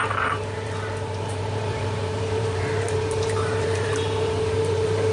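Peanuts deep-frying in hot oil in a strainer ladle in a kadai: a steady sizzle with scattered small pops, over a constant low hum. A brief louder rustling burst comes just after the start.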